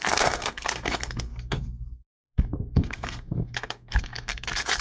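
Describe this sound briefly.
Shiny foil wrappers of baseball card packs being torn open and crumpled by hand, a dense crinkling crackle.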